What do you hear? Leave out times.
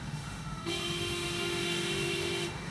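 Stop-and-go city traffic heard from inside a car.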